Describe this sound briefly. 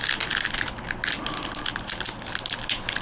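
Crinkling of a hockey card pack's wrapper being handled and pulled at to open it.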